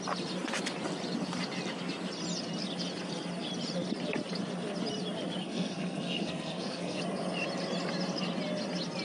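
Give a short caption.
Outdoor background of faint, scattered bird chirps over a steady hiss and low hum.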